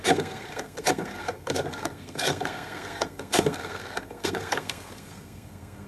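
Telephone being dialled on its rotary dial: about seven short clicking whirrs as the dial is wound and runs back, stopping about four and a half seconds in.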